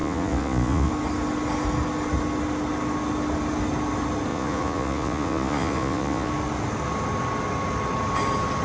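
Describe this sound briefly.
Smith H200 centerless grinder running and grinding a long steel bar under coolant.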